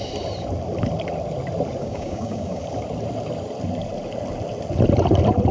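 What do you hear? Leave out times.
Scuba regulator breathing heard underwater.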